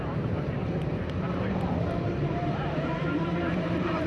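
Engines of several off-road trucks running hard as they race over dirt, a steady drone, with people's voices over it.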